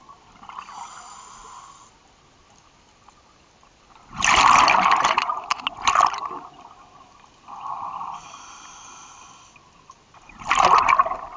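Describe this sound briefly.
A scuba diver breathing through a regulator underwater.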